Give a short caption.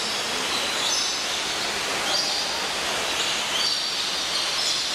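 A dense chorus of many small birds chirping in short, high squeaky calls, over a steady rushing background noise.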